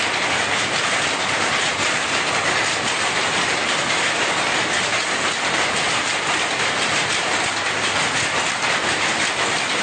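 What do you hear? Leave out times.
Jacquard power looms running with a loud, steady, rapid mechanical clatter.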